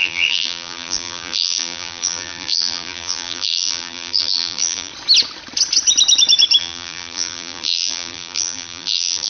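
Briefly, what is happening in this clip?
Small songbirds singing: rapid high chirps and fast trills that follow one another almost without a break.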